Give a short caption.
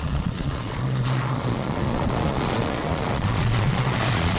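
Wind noise on the microphone mixed with a Toyota Tacoma pickup approaching on a wet, slushy dirt road, its engine and tyres growing louder as it nears.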